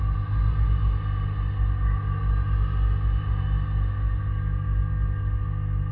Karaliaus Mindaugo pr., Kaunas, Lithuania - Pedestrian bridge railing drone
Dual contact microphone recording of pedestrian bridge metal railing. Steady droning hum and resonating noises of cars passing below the bridge.
Kauno miesto savivaldybė, Kauno apskritis, Lietuva, March 2020